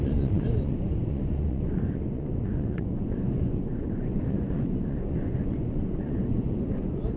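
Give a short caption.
Loud, steady wind rushing and buffeting over the camera microphone from the airflow of a tandem paraglider in flight.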